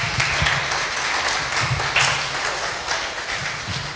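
A congregation applauding: many hands clapping together, thinning out toward the end.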